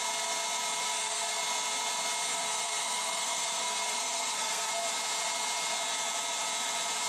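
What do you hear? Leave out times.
Electric air pump running steadily, blowing air into an inflatable: a constant motor whine over a loud rush of air.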